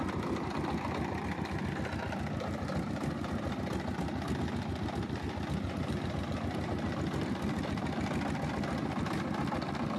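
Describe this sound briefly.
Single-cylinder diesel engine of a two-wheel power tiller running steadily as the tiller is driven along, with a fast even beat.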